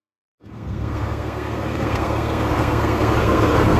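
Silence for the first moment, then a John Deere tractor's engine running steadily, heard from inside the cab as it drives across a field, slowly growing louder.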